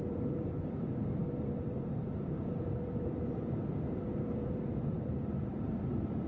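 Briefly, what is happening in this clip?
Cabin noise of an Airbus A320-214 in flight, heard at a window seat over the wing: a steady roar of airflow and CFM56 turbofan engines with a faint wavering hum.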